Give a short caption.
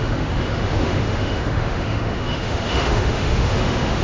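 Ocean surf breaking, with wind, as a steady rushing noise with a deep rumble.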